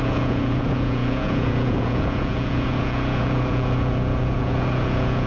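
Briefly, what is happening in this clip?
2022 Polaris General XP 4 UTV's twin-cylinder engine running under way at a steady pace, an even drone with no revving.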